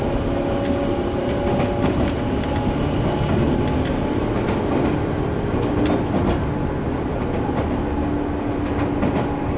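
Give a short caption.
Tobu 10000 series electric train heard from inside its motor car at speed.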